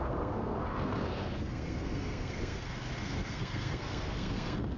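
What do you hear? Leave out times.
Wind buffeting the microphone on a moving Royal Enfield Hunter 350 motorcycle, a heavy continuous rush with the bike's engine and road noise underneath.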